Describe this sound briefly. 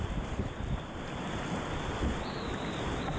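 Whitewater rapids rushing and splashing around a kayak: a loud, steady roar of churning water, with wind buffeting the microphone.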